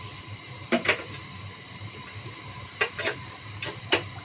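Covered wok of water boiling vegetable leaves on a gas stove: a steady low rumble, with about five short clicks and taps, two near the start, two past the middle and a louder one near the end.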